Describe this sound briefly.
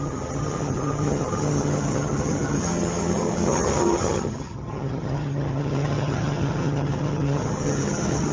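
Super Late Model dirt race car's V8 engine heard on board at race speed.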